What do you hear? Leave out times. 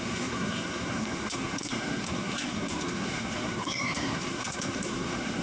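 Hands picking leafy greens and snapping their stems into a metal bowl: scattered small clicks and snaps.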